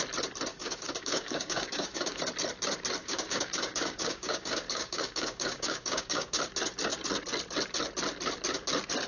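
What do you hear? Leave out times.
Large wire balloon whisk beating heavy cream in a stainless-steel bowl chilled over ice.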